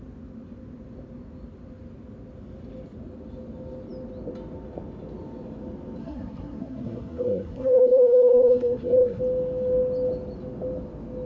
Trams wheels slowly negotiating this tight curve often moan, squeal or screech as they rumble round. It depends on their speed, the weather and temperature and the type of tram. Older one seem more likely to make these sounds but sometime the new one also. This sound can be heard some distance away, from up the nearby hillside for example and is a sonic feature of the area.